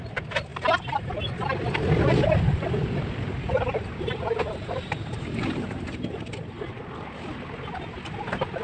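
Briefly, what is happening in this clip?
Bird calls with a few sharp knocks.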